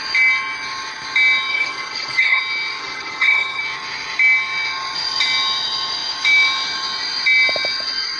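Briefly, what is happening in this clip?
An HO-scale EMD SD40-2 model's DCC sound decoder ringing the locomotive bell, played through the model's small speaker.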